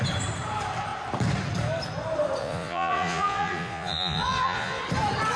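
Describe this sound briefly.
Futsal ball being kicked and bouncing on an indoor court floor, the thuds echoing in a large sports hall, amid shouting from players and spectators.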